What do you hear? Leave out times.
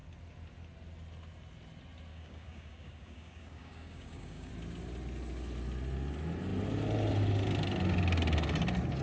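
Saurer tracked armoured personnel carrier's engine running low and steady.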